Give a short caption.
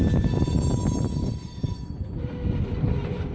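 Freight tank cars rolling slowly past on yard track during switching.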